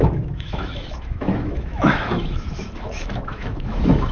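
Water sloshing and lapping against the hull of an aluminium fishing boat, with a few separate splashes and wind buffeting the microphone.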